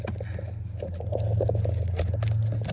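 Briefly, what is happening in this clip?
Scraping, rustling and clicking as hands fish a car's oxygen-sensor wire through the engine bay.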